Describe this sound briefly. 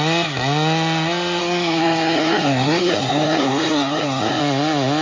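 Large two-stroke chainsaw dropping to a low idle.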